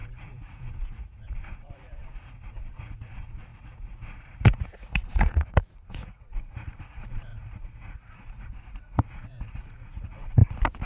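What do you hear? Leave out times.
Indistinct voices of people talking nearby.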